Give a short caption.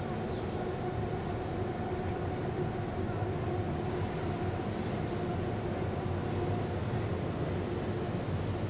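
BTS Skytrain electric train running along its elevated concrete viaduct: a steady rumble with a constant hum.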